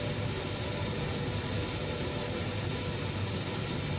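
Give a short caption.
Maize milling plant machinery running: a steady, loud mechanical hum and hiss with a few faint steady tones, unchanging throughout.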